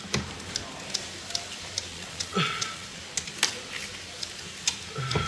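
Scattered light clicks and taps of hands and tools working on the plastic and metal parts under a Toshiba washing machine. Two short vocal sounds stand out, about three seconds apart.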